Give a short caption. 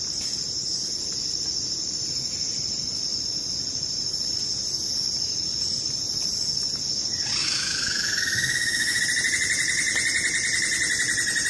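Insects trilling.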